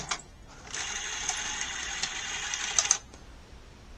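NEC SuperBeta Hi-Fi VCR's tape-loading motor and gear train whirring as the threading mechanism cycles, with a few clicks, then cutting off abruptly about three seconds in. The mechanism stops short because its switch is not pressed in far enough to complete the loading cycle.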